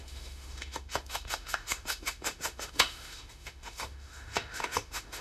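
Paper and small craft supplies being handled on a cutting mat: a run of light, irregular clicks and scratches, several a second, with one sharper tick about three seconds in.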